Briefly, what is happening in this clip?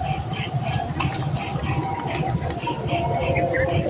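Crickets chirping.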